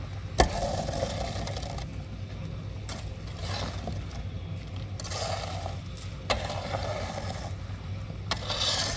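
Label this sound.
concrete spreading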